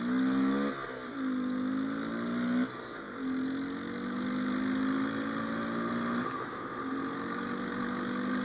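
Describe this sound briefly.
A 250 ATV engine accelerating and easing off.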